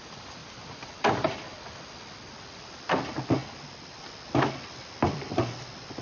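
About six faint, irregular knocks and clacks of bamboo drying poles being handled and stacked, each with a short ring. A faint steady high tone runs underneath.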